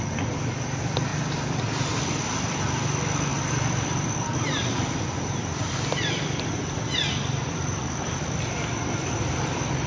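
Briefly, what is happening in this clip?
Outdoor ambience in trees.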